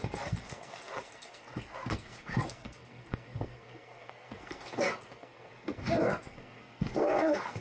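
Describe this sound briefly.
A dog vocalizing playfully in short yips, whines and barks, in scattered bursts.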